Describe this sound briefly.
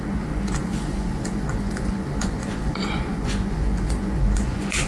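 Scattered, irregular clicks of a computer keyboard being typed on, over a steady low hum.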